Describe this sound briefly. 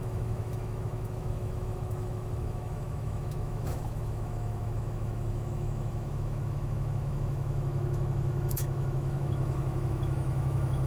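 Steady low engine and road drone of a truck heard from inside the cab while cruising at highway speed.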